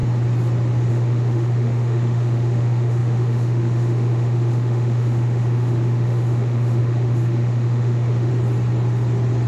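Steady low hum with an even hiss of moving air from a running fan unit, unchanging throughout.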